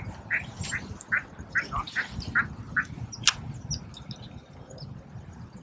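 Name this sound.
duck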